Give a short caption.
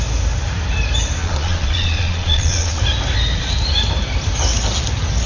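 Outdoor ambience: a steady low rumble with faint, short, high-pitched chirps and squeaks scattered throughout.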